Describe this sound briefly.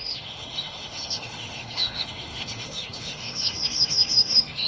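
A chorus of small songbirds chirping and singing, with overlapping calls, quick sweeps and short repeated trills.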